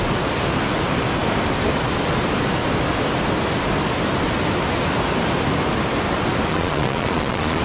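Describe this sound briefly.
Steady rushing of falling water from a tall waterfall, an even wash of noise.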